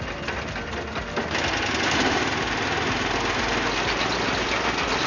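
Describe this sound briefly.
Petrol-engined concrete mixer with a Briggs & Stratton 420cc single-cylinder engine running steadily.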